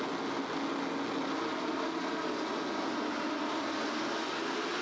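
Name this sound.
racing motorcycles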